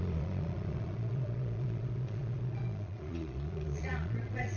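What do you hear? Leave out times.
Cummins L9 inline-six diesel of a New Flyer XD35 transit bus heard from inside the cabin.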